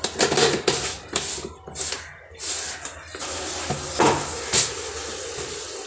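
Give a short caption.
Clatter of a plastic storage jar being handled: scattered knocks and taps as its screw lid is closed and the jar is moved.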